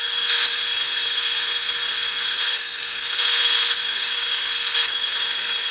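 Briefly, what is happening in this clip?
Disc sander grinding a cherry-wood block held against the spinning disc, played back sped up, so it comes out as a high-pitched, steady grinding hiss.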